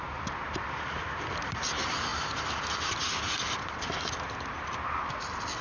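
Soft rustling and handling noise as the camera is turned in the hand, with one sharp click about two seconds in, over a faint steady hiss.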